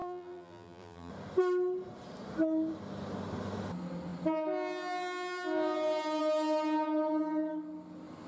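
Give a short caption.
A run of train horn blasts cut together.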